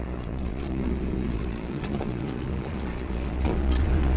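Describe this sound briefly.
A bricklayer's trowel knocking on fresh bricks, a few sharp taps scattered through.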